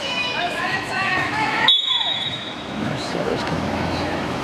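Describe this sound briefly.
Volleyball rally in an echoing gym: sharp hits of the ball off players' hands and arms, with voices calling out on and around the court.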